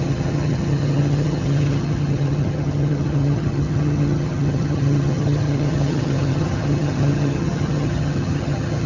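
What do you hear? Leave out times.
Steady road and engine rumble heard from inside a moving car.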